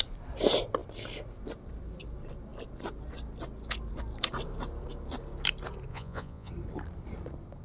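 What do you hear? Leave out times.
A person eating river snail curry with rice, close to the microphone: chewing, with many short sharp clicks and a few much louder ones scattered through.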